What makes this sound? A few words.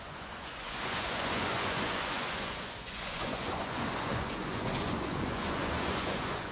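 ocean waves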